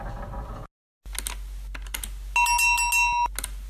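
Metallic coins clicking and clinking in a coin pusher machine, with a cluster of ringing clinks about two and a half seconds in, over a low steady machine hum.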